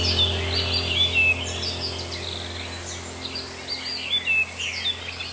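Small birds chirping and twittering over a low steady hum, the whole slowly fading out.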